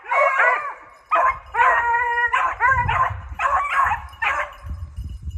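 Hunting hounds baying in a string of drawn-out, wavering howls, several voices overlapping, with a short break near the end: the pack giving tongue while running a hare.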